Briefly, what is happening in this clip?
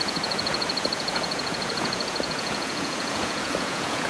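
Steady rush of running water after rain, with the faint scratch of boots on the track now and then.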